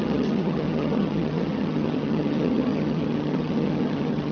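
Siemens P2000 light rail car heard from inside, running with a steady electric-motor hum over wheel and running noise.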